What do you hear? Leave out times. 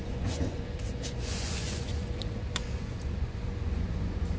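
Scattered sharp clicks and light knocks from the metal and plastic armrest hinge mechanism of a Mercedes W221 center console being handled and worked loose.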